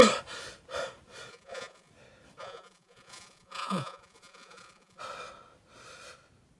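A man's sharp gasp on waking in fright from a nightmare, followed by quick, shaky breaths that come further apart as he calms down, with a short falling voiced breath about four seconds in.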